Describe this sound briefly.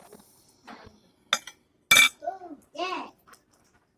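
Fork and fingers clinking against a glass plate in a few sharp taps.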